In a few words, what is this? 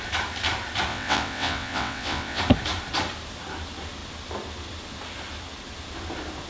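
knife chopping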